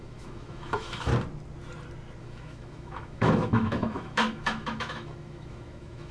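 A whole red sea bream tipped from a plastic tub lands on a plastic cutting board with one heavy thud, followed by a few lighter knocks and clatters. A softer scrape comes before the thud.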